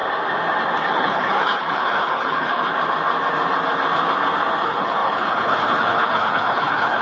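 Tsunami sound decoder playing an EMD diesel engine sound through an HO-scale E9A locomotive's small onboard speaker, a steady engine running sound that grows a little louder early on and then holds, as the locomotive pulls against a pull meter.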